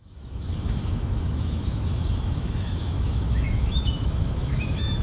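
Outdoor ambience fading in over the first second: a steady low rumble and a high hiss, with a few short bird chirps in the second half.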